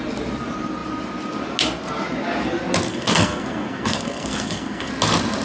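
Several sharp clicks and knocks, the first about two seconds in, then a cluster in the middle and more near the end: a felt-tip marker being handled and set down.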